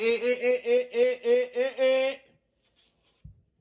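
A person laughing: a run of about eight short, evenly pulsed 'ha' sounds at a fairly steady pitch, lasting about two and a half seconds.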